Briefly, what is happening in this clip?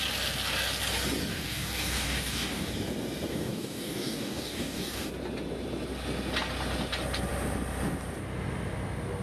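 Excavator-mounted rock drill boring into a stone boulder, with a loud steady hiss of air flushing dust out of the hole.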